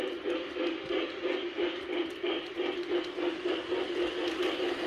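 Model freight train rolling past: a steady hum of motor and wheels on the rails, pulsing quickly, with light clicking as the cars pass over the track.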